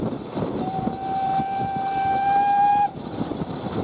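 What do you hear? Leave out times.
BR Standard Class 4 2-6-4T tank engine running along the line, with rumbling running noise and wind on the microphone.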